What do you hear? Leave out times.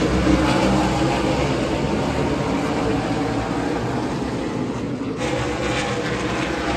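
A pack of NASCAR Xfinity Series stock cars, their V8 engines running hard, racing past on the straight as one dense, continuous engine sound.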